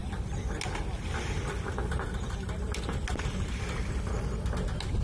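Steady low rumble of wind on the microphone beside open water, with about five sharp clicks scattered through it and a louder gust near the end.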